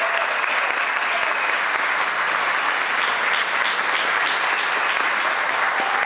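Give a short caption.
A concert audience applauding steadily.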